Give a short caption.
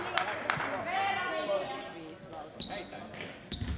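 A basketball bouncing on a wooden sports-hall court amid players' and spectators' shouts and calls.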